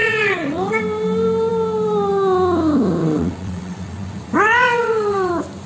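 A cat crying out in long, drawn-out meows while its foreleg is held and handled for wound care. Three calls: one ending just after the start, a long one that drops in pitch at its end, and a shorter one near the end.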